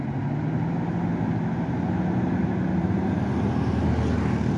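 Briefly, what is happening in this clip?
Diesel engine of a Volvo heavy-haul tractor unit pulling a loaded multi-axle girder trailer at crawling speed, getting louder as it approaches.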